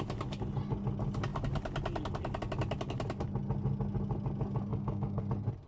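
Semi-automatic washing machine's wash motor running the pulsator through a temporarily joined drive belt: a steady hum with a rapid tak-tak-tak ticking from the uneven belt joint. The motor stops near the end.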